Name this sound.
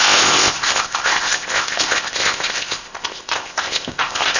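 plastic bag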